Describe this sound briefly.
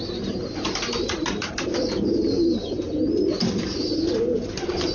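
Domestic pigeons cooing steadily in overlapping calls, with higher chirps and scattered light clicks over them.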